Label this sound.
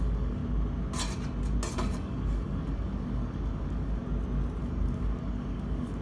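utensil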